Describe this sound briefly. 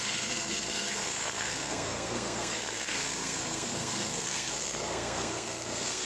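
LASKI F500H stump grinder running steadily under load as its cutting wheel grinds into an ash stump. The engine note wavers slightly as the wheel bites into the wood.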